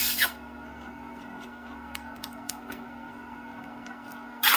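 Green-cheeked conure making short, squeaky kiss-smack sounds: one right at the start and another just before the end.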